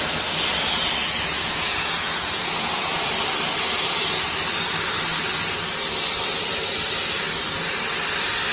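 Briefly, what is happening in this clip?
Vacuum cleaner with a brush nozzle running steadily, a constant suction hiss as it is drawn through a cat's fur.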